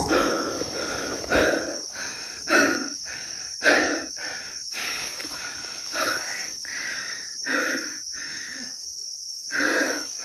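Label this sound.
breathing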